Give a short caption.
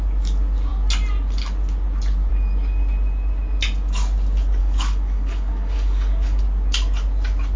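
Close-miked eating sounds: a person chewing, with scattered wet lip-smacking clicks, over a steady low hum.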